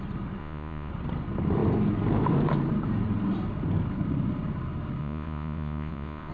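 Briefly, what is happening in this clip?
Car engine and road noise from a vehicle driving slowly along a street, a steady low rumble.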